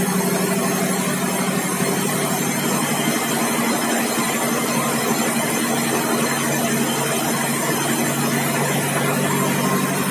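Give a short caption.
Large band sawmill's blade ripping through a meranti log fed on a carriage: a steady high hiss from the cut over the steady hum of the drive.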